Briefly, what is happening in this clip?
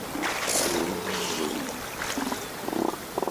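Juvenile northern elephant seals calling.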